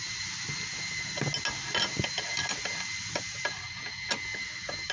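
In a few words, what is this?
tools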